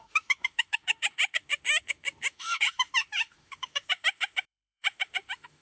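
A woman laughing hard in quick, even pulses, about six a second. The laughter breaks off for a moment, then comes back briefly near the end.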